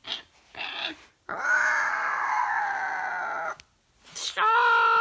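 Two short grunts, then a long, bear-like growling roar that sinks slightly in pitch, for the teddy bear going savage. Near the end, a rising wail that settles into a steady, siren-like tone.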